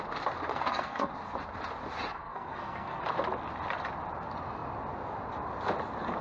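Discarded goods being shifted and rummaged through inside a dumpster: rustling and clatter with a series of sharp knocks, two of them the loudest, about half a second and about six seconds in.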